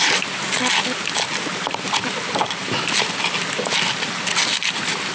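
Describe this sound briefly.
Stone pestle crushing and grinding shallots, garlic, kencur and red chilies in a clay mortar, giving irregular crunching and scraping with a few sharp knocks of stone on clay.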